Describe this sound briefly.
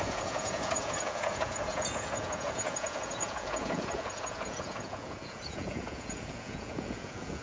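Heavy diesel machinery running: a crawler bulldozer's engine with its blade pushing gravel.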